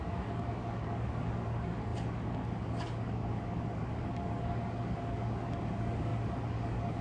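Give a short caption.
Odakyu 8000 series electric train running along the line, heard from inside the cab: a steady low rumble of the running gear on the rails.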